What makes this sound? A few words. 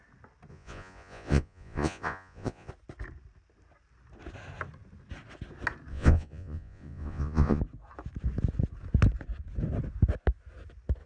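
handling noise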